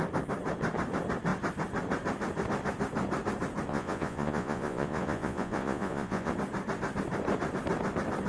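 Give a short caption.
Steam locomotive running under steam, a fast, even beat of exhaust chuffs over the clatter of the wheels on the rails.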